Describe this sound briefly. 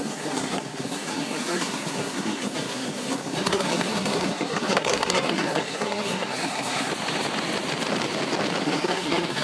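GNR(I) V class compound 4-4-0 steam locomotive hauling its train at speed, heard close up from a carriage window.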